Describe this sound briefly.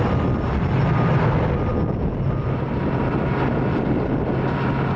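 Jet airliner engines running steadily: a loud, even rush of noise over a constant low hum.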